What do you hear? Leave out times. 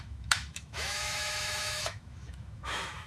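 Cordless drill with a 5/64-inch bit boring screw pilot holes through a Stratocaster pickguard into the guitar body.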